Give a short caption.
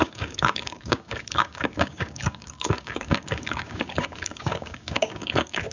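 Raw spoon worm (gaebul) being chewed close to the microphone: a dense, unbroken run of rapid crunchy, rubbery bites.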